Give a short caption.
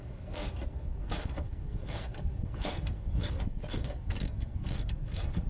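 Ratchet wrench clicking as it loosens 10 mm bolts.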